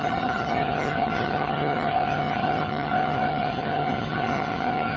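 Japanese level-crossing warning bell ringing steadily, one unbroken high tone with overtones, over a constant low rumble of rail and street noise.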